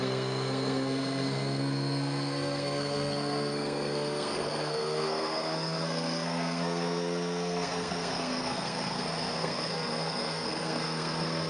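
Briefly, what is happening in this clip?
Toyota Supra race car's turbocharged straight-six running on a chassis dyno, held at a fairly steady speed rather than swept through a full-throttle pull.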